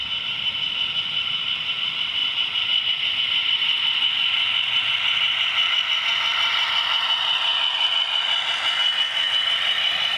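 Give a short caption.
OO gauge model Class 66 locomotive and its hopper wagons running on outdoor track: a steady high motor whine over the rattle of small wheels on the rails. It grows steadily louder as the train comes close and passes.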